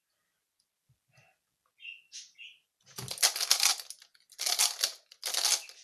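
Skewb puzzle cube being turned fast in a speedsolve, its plastic pieces clacking in quick bursts of turns that start about halfway through, after a few faint handling sounds.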